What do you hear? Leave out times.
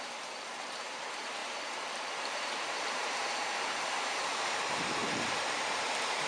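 Hurricane wind rushing through thrashing trees, with a steady hiss of rain.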